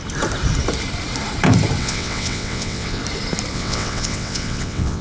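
Handling noise in a small aluminum jon boat: one sharp knock against the hull about one and a half seconds in, with a few light clicks over a low steady background.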